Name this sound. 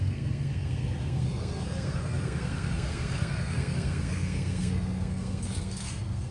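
pickup truck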